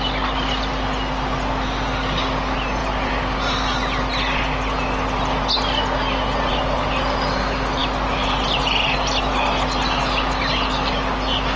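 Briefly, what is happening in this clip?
Bushveld birds calling and chirping: many short, scattered chirps, with a few sharper calls standing out, over a faint steady hum.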